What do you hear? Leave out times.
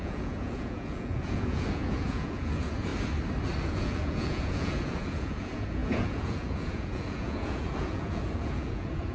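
R142A subway train running through a tunnel, heard from inside the car: a steady rumble of wheels on rail.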